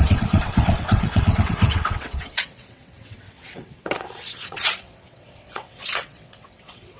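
Honda Supra X 125's single-cylinder four-stroke engine idling with a steady low firing beat, then cutting out suddenly about two and a half seconds in. After that there are only a few scattered clicks and knocks.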